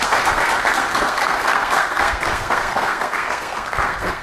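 Audience applauding: many hands clapping in a dense, steady patter that begins to fade near the end.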